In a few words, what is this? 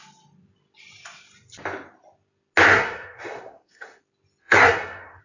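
coconut cracking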